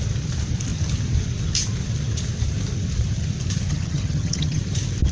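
Steady patter of rain falling on a waterlogged field and foliage, with a few scattered drip ticks. One short, loud thump comes near the end.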